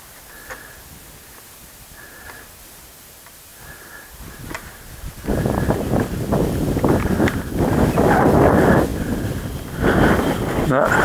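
Gusty wind buffeting the microphone, rising about four and a half seconds in and staying loud and uneven. Before that, faint short high beeps repeat about every second and a half.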